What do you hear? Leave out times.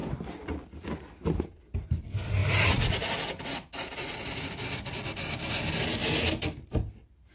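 Cardboard shipping box being opened by hand: the flaps rub and scrape as they are folded back.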